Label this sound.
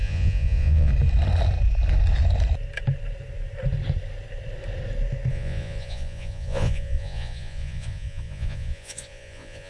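water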